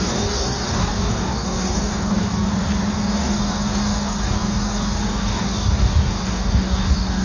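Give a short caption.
A steady, high-pitched chorus of insects chirring.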